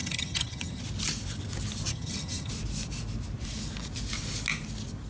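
Paper envelopes being handled, folded and rubbed flat, a faint irregular rustling with small ticks, and one sharp click about four and a half seconds in. The sound stops abruptly shortly before the end.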